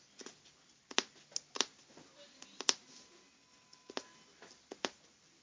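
Punch needle piercing fabric stretched taut in a wooden embroidery hoop: a series of sharp ticks at an uneven pace, roughly two a second.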